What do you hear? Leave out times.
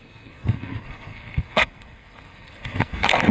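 Water sloshing and splashing around a waterproof camera housing held at the surface, in irregular surges with quieter gurgling stretches between and a few sharp clicks.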